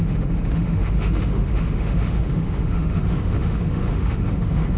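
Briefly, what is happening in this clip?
Car driving on a snow-covered road, heard from inside the cabin: a steady low rumble of engine and road noise.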